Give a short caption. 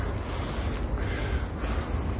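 Steady high-pitched trilling of insects, a cricket chorus, with soft footsteps on a dirt path.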